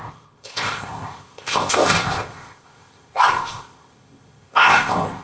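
Pug barking in short bursts, about five barks spaced roughly a second apart.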